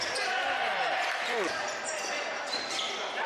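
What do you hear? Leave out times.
Basketball game in an echoing gym: the ball bouncing on the wooden court, sneakers squeaking, and indistinct voices of players and spectators calling out throughout.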